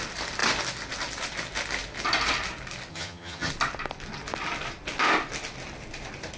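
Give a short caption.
Bundles of incense sticks clicking and rattling as they are handled and slid into thin plastic bags, with plastic crinkling between. A few sharper clacks stand out.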